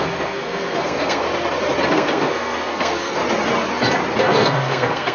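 Heavy Liebherr earthmoving machines, a wheel loader and an excavator, working rock in a quarry: a steady diesel drone under repeated clanks and rattles of stone.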